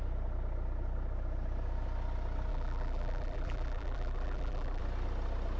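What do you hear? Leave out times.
A van driving along a road, its engine and road noise making a steady low rumble.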